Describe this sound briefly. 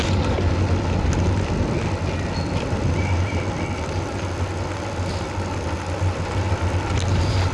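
Steady low rumble of wind and road noise on a bicycle-mounted action camera's microphone as the bike rolls along.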